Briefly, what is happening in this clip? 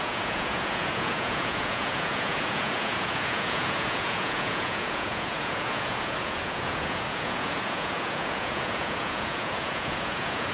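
Heavy rain hissing steadily on the tarp roof of a canopy tent.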